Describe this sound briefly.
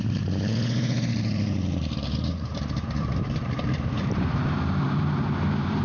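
1955 Chevy 210's small-block 400 V8 with headers and dual exhaust, revved repeatedly, its pitch climbing and falling again several times.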